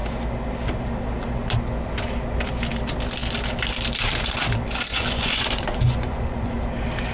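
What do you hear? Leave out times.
Trading-card pack wrapper crinkling and tearing open, with light clicks of cards being handled.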